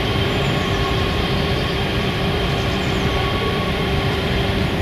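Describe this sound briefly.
Steady background rumble of distant city traffic, an even drone with a few faint constant hums running through it.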